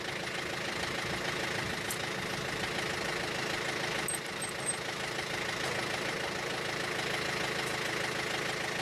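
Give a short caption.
Tractor engine idling steadily at an even note.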